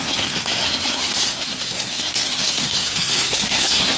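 Muddy water splashing and spraying under the hooves of a pair of racing Kambala buffaloes galloping through a flooded track, with many sharp splashes. It swells to its loudest as they pass close, near the end.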